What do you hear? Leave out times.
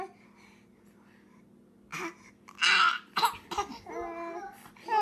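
Baby crying and fussing in the tug-of-war over a pacifier.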